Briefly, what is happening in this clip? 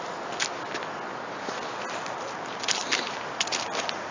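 Footsteps crunching on dry fallen leaves.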